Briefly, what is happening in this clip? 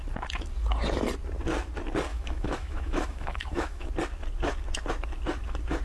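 Close-miked eating of small round biscuits soaked in milk: continuous crisp crunching and chewing.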